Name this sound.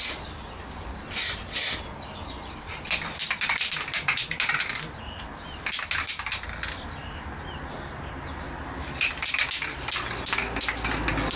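spray can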